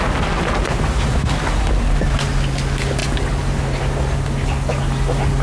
stere-atmo-schoeps-m-s-village
outdoors village Bulgaria